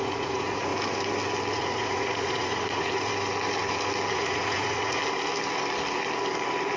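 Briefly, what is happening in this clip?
Induction cooktop running on low heat.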